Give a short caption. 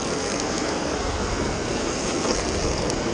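Steady rushing of shallow river rapids, an even wash of water noise.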